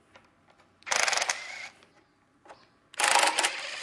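Cordless impact wrench hammering as it undoes the oil sump bolts on a Toyota 2T engine, in two short bursts: one about a second in, the other near the end.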